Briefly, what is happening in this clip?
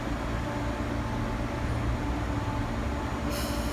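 MTR East Rail Line MLR electric multiple unit standing at the platform, its onboard equipment giving a steady low hum.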